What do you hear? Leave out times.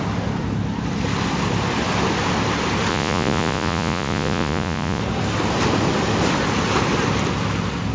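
Small sea waves washing onto a sandy beach, the surf swelling and easing a couple of times, with some wind on the microphone.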